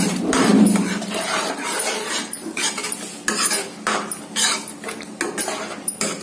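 A steel ladle scraping and knocking against a kadai as thick tomato-onion masala is stirred, in quick irregular strokes.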